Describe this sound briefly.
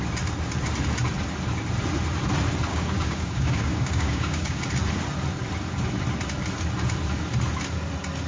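Scania CN270UB city bus heard from the passenger cabin while it is driving: a steady low engine drone with road noise.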